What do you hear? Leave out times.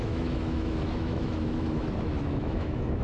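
Side-by-side UTV engine running under way on a dirt trail.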